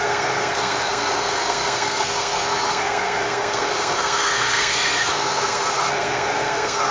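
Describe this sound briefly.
Belt sander running, with a small wooden cage feeder being ground against the belt: a steady motor hum under a rasping hiss. Several times the hiss briefly drops away as the piece comes off the belt.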